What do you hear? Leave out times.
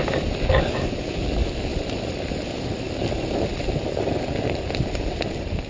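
Pahoehoe lava flow advancing over old lava and small plants, giving faint scattered crackles and ticks over a steady low muffled rumble, heard through a GoPro's waterproof housing.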